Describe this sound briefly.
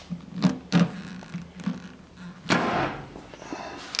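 Glue-tab dent puller being pulled on a car's sheet-metal fender: a few light clicks.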